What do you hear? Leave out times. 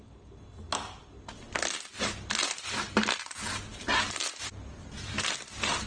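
Fingers squeezing and pressing slime, giving wet pops and crackles.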